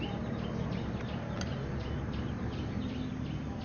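Small birds chirping again and again, short high calls, over a steady low rumble of wind on the microphone.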